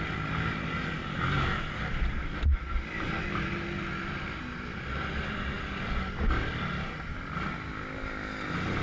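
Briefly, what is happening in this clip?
Small off-road vehicle engine running hard, its pitch rising and falling as it is revved and eased over a rough dirt trail.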